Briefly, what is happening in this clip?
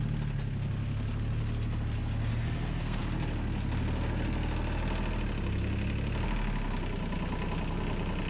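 Compact tractor engine running steadily while the tractor pulls a rear grader blade across loose ground.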